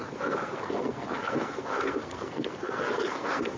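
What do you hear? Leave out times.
Water lapping and splashing lightly against a kayak's hull, a continuous run of small irregular splashes.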